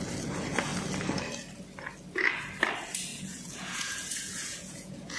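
Bubble wrap and a small cardboard box rustling and crinkling as a packed part is lifted out and handled, with a couple of sharp clicks about a half and two and a half seconds in.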